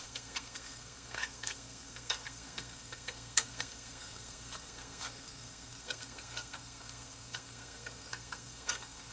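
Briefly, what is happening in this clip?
Irregular small clicks and light metallic taps of a nut and small hardware being fiddled and threaded onto a screw inside an amplifier chassis, over a steady low hum.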